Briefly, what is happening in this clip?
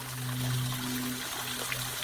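Shallow water splashing and trickling as a child's boots wade through meltwater street puddles, over a steady low hum.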